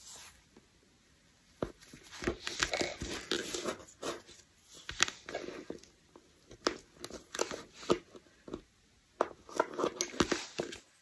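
Lace bobbins clicking and knocking against each other in irregular clusters as pairs are crossed and twisted, with soft rustling of handling between the clicks.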